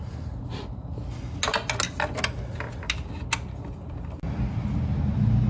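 Torque wrench ratcheting in a scatter of sharp clicks as the bolts of an aluminum-mounted thermostat housing are tightened to 159 inch-pounds, with a quick run of clicks just before one and a half seconds in. A steady low hum comes in about two-thirds through.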